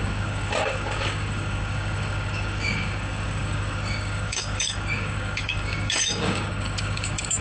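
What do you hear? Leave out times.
Steel spanners clinking against the rocker arms and valve adjusting screws on the Kubota M9000 diesel's cylinder head, a scattered series of sharp metal clinks.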